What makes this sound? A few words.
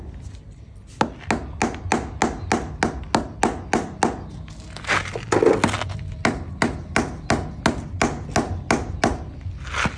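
tile tapping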